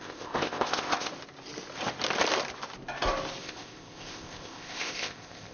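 Cardboard packing and plastic stretch wrap being pulled off a motorcycle shipping crate: irregular crackling and rustling that comes and goes in several short spells.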